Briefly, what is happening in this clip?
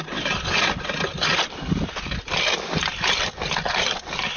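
Hand ice saw worked up and down in a drilled ice-fishing hole, its teeth rasping and chopping at the ice in rapid, repeated strokes.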